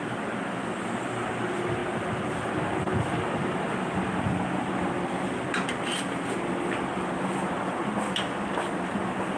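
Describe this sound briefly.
A steady hiss.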